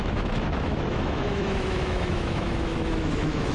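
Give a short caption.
Shifter kart engine running hard on track.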